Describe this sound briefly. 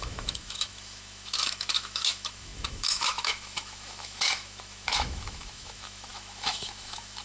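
Hard plastic clicking and clattering as a clear plastic lid is fitted over a plastic flower-loom set in its case: many short, sharp clicks and knocks, some in quick clusters.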